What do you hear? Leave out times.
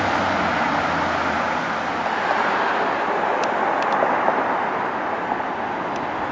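Street traffic with a Flexity Outlook streetcar rolling away down the street.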